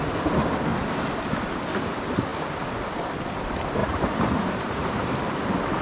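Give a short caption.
Steady wind noise rumbling on the microphone, over the wash of the sea against the rocks.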